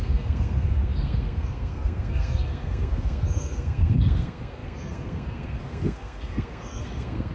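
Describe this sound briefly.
Outdoor background noise.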